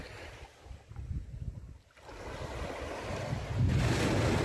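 Small waves breaking and washing up a sandy beach at the water's edge, with wind buffeting the microphone. A wave breaks and rushes up the sand close by about four seconds in, the loudest moment.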